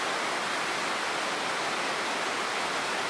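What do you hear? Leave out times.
A large waterfall rushing steadily, a dense unbroken hiss of heavy falling water.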